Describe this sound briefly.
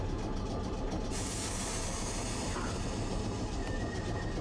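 Tosaden streetcar heard from inside the car: a steady low hum while it stands.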